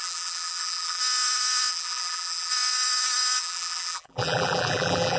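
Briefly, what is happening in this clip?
Scroll saw running steadily, its blade cutting through a cherry bowl blank.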